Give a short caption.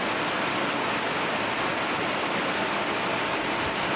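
Waterfall pouring onto rocks: a steady, unbroken rush of falling water that does not change in level.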